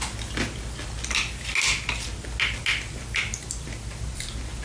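Eating sounds: chopsticks and plastic takeout food trays clicking and tapping in a string of short, light ticks, the sharpest a little under two seconds in.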